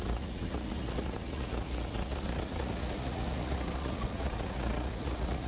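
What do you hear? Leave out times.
Engine and road noise heard from inside a moving vehicle.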